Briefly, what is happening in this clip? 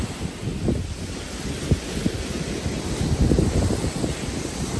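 Ocean surf breaking and washing up the beach, with wind buffeting the microphone.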